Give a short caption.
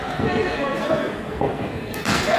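Indoor cricket ball in play in an echoing netted hall.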